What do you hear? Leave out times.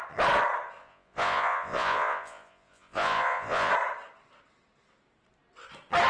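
Yellow Labrador retriever barking.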